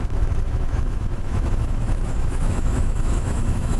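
Denver Airport's rubber-tyred automated people-mover train running through its tunnel, heard from inside the car: a steady, loud low rumble of the running gear with an even hiss of travel noise over it.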